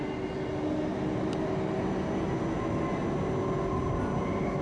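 Electric multiple-unit trains, a Class 450 and a Class 444, running near the platform: a steady rumble with several held electric whining tones.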